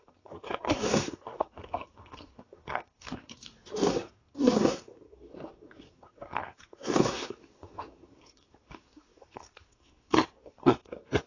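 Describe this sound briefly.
Close-miked eating of thick, sauce-coated Carbo Buldak stir-fried noodles.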